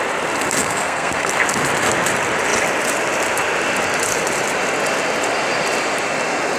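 Steady hiss of blizzard wind and blowing snow, an even noise with a few faint ticks.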